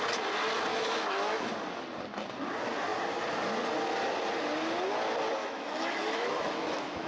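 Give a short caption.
Drift cars' high-powered engines revving hard, their pitch swinging up and down again and again as the cars slide sideways, with the screech of spinning tyres underneath. At times two cars run in tandem.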